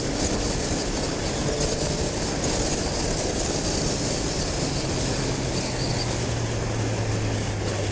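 Triumph Street Triple 765 RS inline-three engine running at highway speed under a steady rush of wind noise. From about halfway the low engine note grows stronger and drifts slightly lower in pitch as the bike slows.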